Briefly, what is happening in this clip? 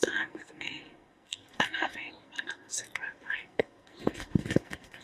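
A woman whispering close to the microphone, with scattered soft clicks between the words.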